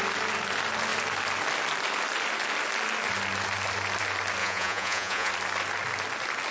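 A church congregation applauding steadily at the close of a sermon. Low held tones sound underneath and change pitch a few times.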